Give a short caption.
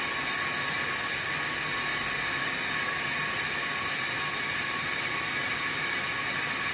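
Pro-Cut on-car brake lathe running, its electric motor turning a Ford F-250's hub and brake rotor while the cutting tips machine the rotor faces. A steady, unchanging whine with several high ringing tones.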